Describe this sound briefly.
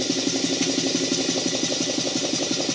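Twin-cylinder model steam engine running on compressed air.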